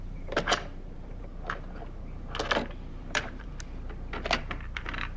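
Plastic clicks and rattles of a cassette tape recorder's keys being pressed and a cassette case being handled: a string of irregular, uneven clicks.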